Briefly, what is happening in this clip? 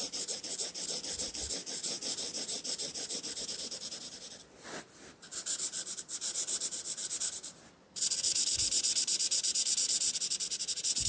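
Felt-tip marker scratching across paper in rapid back-and-forth colouring strokes.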